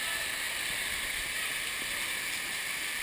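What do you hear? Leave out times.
Steady rush of water running down a water slide, blended with the general noise of an indoor water park.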